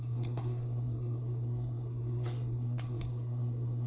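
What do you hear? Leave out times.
Dishwasher running with a steady low hum, under frequent light clicks and rustles of cardboard flash cards being picked up, shown and set down.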